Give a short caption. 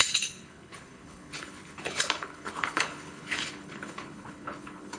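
Scattered metallic clinks and knocks of hand tools and metal parts while a Suzuki Bandit 600's tail section is unbolted.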